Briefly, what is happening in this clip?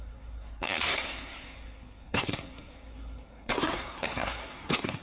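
Crazy Aces 5-shot roman candles firing shot after shot.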